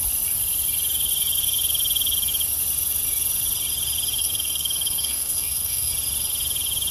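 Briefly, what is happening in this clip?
Insects chirping.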